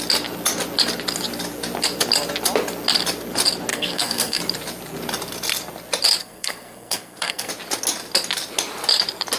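Poker chips clicking together in light, irregular clicks, a few a second, as a player handles chips at the table, over a faint steady low hum.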